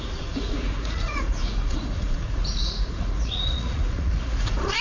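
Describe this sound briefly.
Cats meowing repeatedly for food: a string of loud meows.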